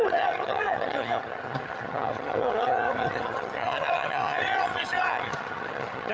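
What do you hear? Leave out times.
Intermittent shouting by players and coaches on an open football pitch, with the occasional thud of the ball being kicked.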